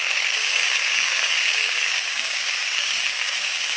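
Wet boiled greens (tita saag) frying in hot mustard oil in an iron kadhai with fried potatoes and onion: a loud, steady sizzle.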